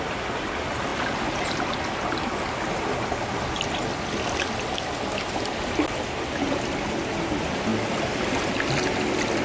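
Flowing river water running steadily over its bed, an even rushing wash with a few small ticks scattered through it.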